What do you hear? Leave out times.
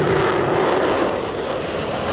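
Jet noise from Blue Angels F/A-18 Super Hornets flying past.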